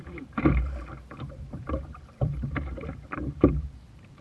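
Choppy sea water slapping against a plastic kayak hull in irregular knocks, several of them sharp and loud, over a steady low rumble of wind on the microphone.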